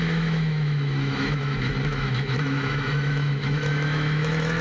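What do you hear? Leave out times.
Race car engine at racing speed, heard inside the cockpit. Its pitch falls and climbs with the car's speed and jumps in sudden steps.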